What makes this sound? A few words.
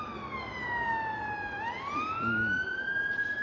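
siren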